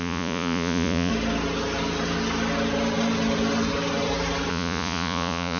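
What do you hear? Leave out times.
Husqvarna GT52XLS riding lawn tractor running steadily, its mower deck cutting through tall weeds and grass.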